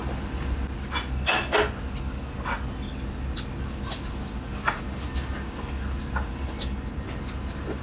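Eating sounds: chewing and small mouth noises, with a metal spoon clinking twice sharply against a ceramic bowl about one and a half seconds in.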